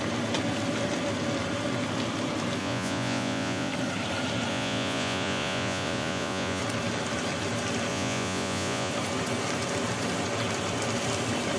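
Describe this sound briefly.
Braised pork trotters and peanuts simmering in sauce in a casserole pot, bubbling steadily, over a steady hum.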